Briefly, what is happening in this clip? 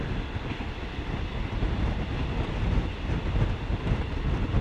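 Passenger train carriage running along the track, heard from an open carriage window: a steady, loud rumble of wheels on rail.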